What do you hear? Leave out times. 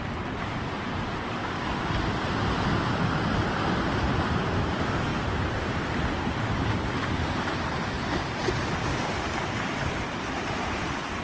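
Sea surf washing over a rocky shore ledge.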